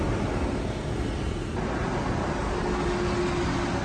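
Road traffic: vehicles passing on a nearby road, a steady engine hum with a faint drone.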